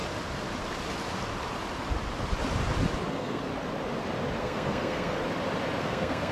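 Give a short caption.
Sea surf breaking and washing over shoreline rocks, a steady rushing, with wind buffeting the microphone in a few gusts.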